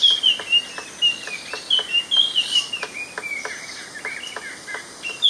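Quick, light taps of a white-browed piculet pecking inside a hollow bamboo stem as it bores out its nest, about four taps a second, with short, high, falling bird chirps over them.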